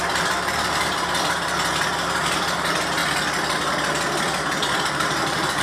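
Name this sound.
motorcycle engine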